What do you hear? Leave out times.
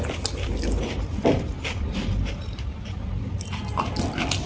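Close-miked eating sounds of a person eating rice, omelette and raw onion by hand: chewing with crunchy bites and many small wet clicks and smacks. A low steady hum lies underneath.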